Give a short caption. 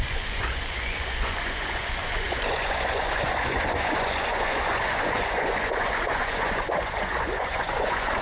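Continuous splashing and sloshing of shallow floodwater as a mountain bike rides through it along a submerged wooden boardwalk, with a dog running and splashing ahead.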